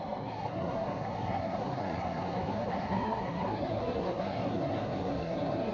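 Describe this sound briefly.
Steady rushing noise of a handheld gas torch flame heating a cast iron piston for welding.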